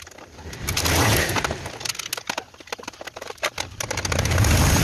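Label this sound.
hand tools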